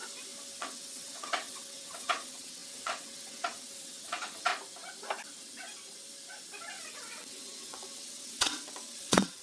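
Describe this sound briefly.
Workshop handling sounds from wooden pieces being worked on a bench: irregular knocks, taps and clicks.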